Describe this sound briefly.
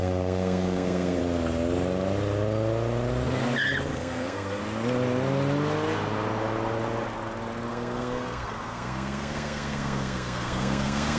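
Classic Ford cars, among them Mk1 and Mk2 Escorts, accelerating hard away one after another. Each engine's pitch climbs as it revs up, drops at a gear change and climbs again, several times over.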